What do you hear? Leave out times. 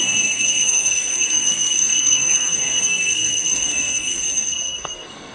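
Altar bells ringing at the elevation of the host during the consecration of the Mass.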